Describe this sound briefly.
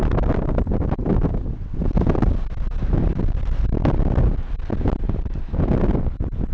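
Loud, gusting wind rumble buffeting the microphone of a moving cyclist's camera.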